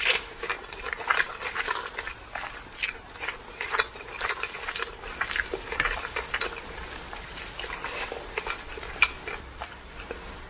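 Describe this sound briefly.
A person chewing a mouthful of chowmein noodles and chilli chicken, heard up close as a quick, irregular run of small mouth clicks and smacks.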